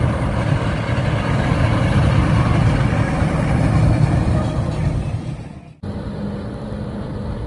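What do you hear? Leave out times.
Outboard motor of a passing center-console fishing boat running at cruising speed, a steady low engine drone.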